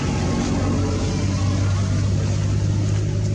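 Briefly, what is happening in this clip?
A motor running close by: a steady low hum over outdoor background noise.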